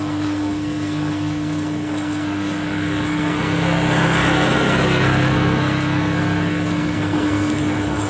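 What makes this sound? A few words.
scissors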